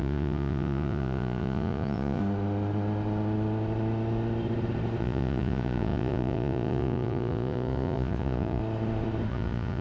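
Motorcycle engine running under way, its pitch climbing steadily for about nine seconds as the bike gathers speed. After a brief break the pitch eases slowly down.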